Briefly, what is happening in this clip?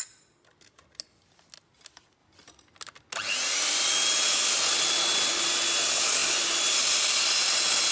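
A few light clicks.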